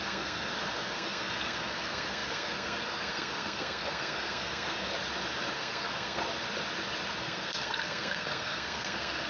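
Steady fan-like hiss, with a sharp click about seven and a half seconds in and a lighter one a second and a half later as a perforated plastic bottle is handled.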